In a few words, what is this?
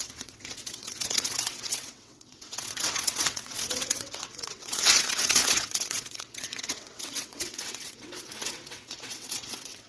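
plastic bag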